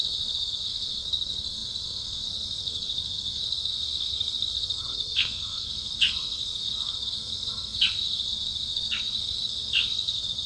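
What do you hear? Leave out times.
A steady, shrill insect drone.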